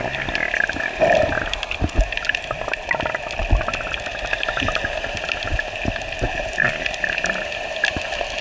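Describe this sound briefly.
Underwater sound picked up by a camera held below the surface: a muffled, steady wash with many scattered short clicks and knocks.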